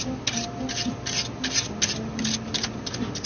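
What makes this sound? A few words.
brush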